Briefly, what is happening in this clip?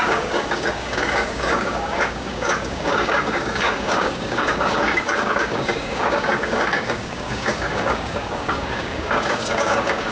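Cart rolling over a concrete floor, its casters and frame rattling in a dense, irregular clatter of clicks and knocks.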